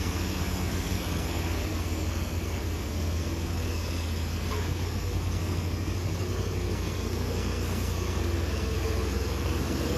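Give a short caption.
Heavy diesel truck engines running as the trucks creep around a sharp bend, a steady low drone.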